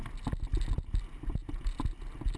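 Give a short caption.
Mountain bike rolling down a rough dirt trail: tyre noise, bike rattle and sharp jolts from bumps, with wind rumbling on the camera microphone.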